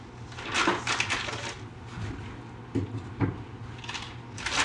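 A plastic pastry bag crinkling and rustling as thick choux paste is spooned into it, in two spells about a second in and near the end, with a couple of soft knocks in between.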